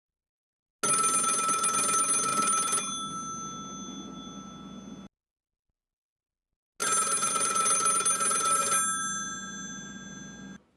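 Telephone bell ringing twice, each ring about two seconds long and then fading out.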